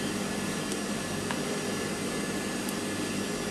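Steady background hiss with a faint hum, broken by a few faint ticks.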